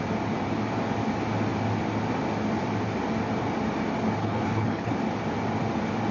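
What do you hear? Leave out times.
Steady machine drone: a low hum with a faint high whine above it.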